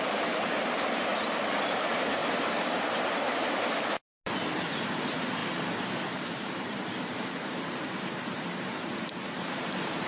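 Steady rushing of the Soča river's white-water rapids over rocks. A brief dropout about four seconds in, after which the water sounds a little quieter.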